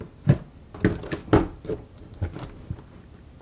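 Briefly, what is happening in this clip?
Lego Technic plastic parts being handled, pressed and snapped together by hand: irregular sharp clicks and knocks, some in quick clusters.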